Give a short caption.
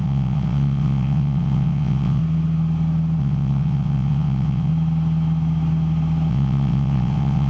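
Van's RV-8 light aircraft's piston engine and propeller droning steadily in flight, heard from inside the cockpit, with a strong low hum that holds one pitch and level throughout.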